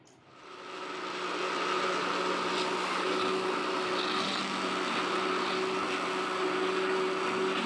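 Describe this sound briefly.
Electric hand blender running in a steel pot, blending chikoo pieces with milk.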